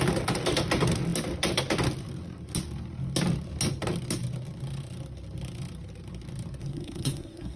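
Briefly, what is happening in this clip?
Two Beyblade X spinning tops (Chain Incendio and Hells Chain) whirring in a plastic stadium and clattering against each other and the stadium walls.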